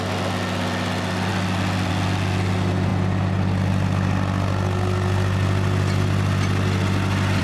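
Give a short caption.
Long 360 tractor engine running steadily as the tractor is driven slowly around.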